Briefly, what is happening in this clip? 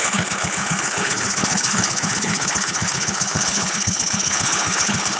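Kawasaki riding-mower engine running on fuel vapor fed into its intake in place of a carburetor, firing steadily but getting louder and quieter in turn as the vapor feed valve is worked by hand.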